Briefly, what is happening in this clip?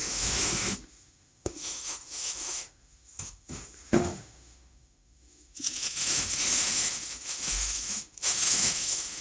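Clear plastic wrapping crinkling and rustling in irregular bursts, with the cardboard box scraping and bumping, as a wrapped vacuum cleaner is handled and lifted out of its box.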